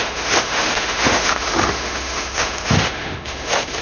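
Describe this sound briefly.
Plastic bag crinkling and rustling as a heavy jackhammer is unwrapped and handled in its styrofoam packing, with scattered light clicks and knocks.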